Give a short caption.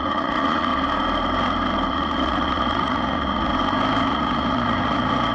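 ATV engine running as it rides, its pitch shifting up and down with the throttle a few times.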